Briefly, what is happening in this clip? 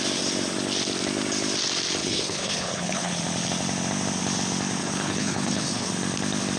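A small engine running at a steady speed.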